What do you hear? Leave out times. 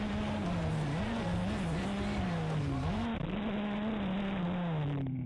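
Dirt bike engine revving up and down while riding, heard through a camera on the front number plate, which makes it sound odd.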